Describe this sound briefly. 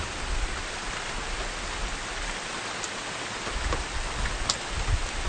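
Steady rain falling, heard from inside a wooden hut, an even hiss with a few sharp single drop ticks.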